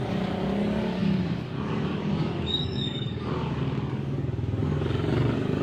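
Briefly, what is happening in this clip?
A motor vehicle's engine running steadily close by, its low rumble wavering slightly in pitch, with a few light clicks of metal tongs on a grill grate.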